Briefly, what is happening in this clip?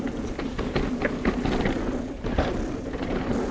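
Bicycle being ridden: a steady low rumble and hum of the tyres rolling, with wind on the microphone and scattered clicks and rattles.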